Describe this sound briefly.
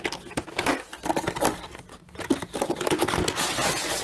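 A phone's cardboard retail box being opened by hand: the inner cardboard tray scrapes and slides out of its sleeve.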